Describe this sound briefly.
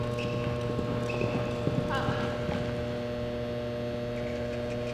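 Steady electrical mains hum on the recording, with a few faint, brief voice-like sounds in the background.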